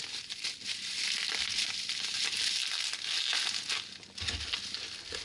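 Plastic bubble wrap crinkling and crackling irregularly as hands rummage through a packed box and unwrap a vacuum tube, with packing peanuts rustling against cardboard.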